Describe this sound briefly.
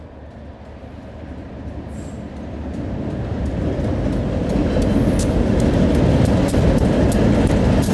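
Six-axle diesel freight locomotive working hard as it hauls a train of scrap-metal gondolas over a girder railroad bridge.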